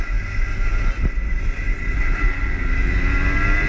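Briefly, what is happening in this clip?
Rotax two-stroke hire kart engine heard on board, its pitch climbing as it accelerates and dropping back as it lifts for corners, over and over. A steady high whine runs over the engine throughout.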